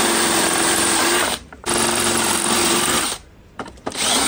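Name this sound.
cordless drill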